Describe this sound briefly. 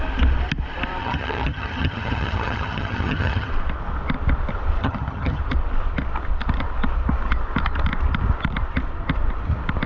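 River water rushing and splashing around a paddled boat in high water, with frequent sharp splashes and knocks all through and a steady low rumble on the microphone.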